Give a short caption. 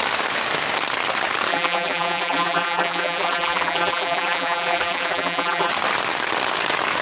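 Heavy storm rain pelting the fabric of a North Face Triarch tent, heard from inside as a dense patter.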